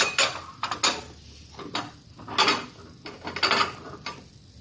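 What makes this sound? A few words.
kitchen tongs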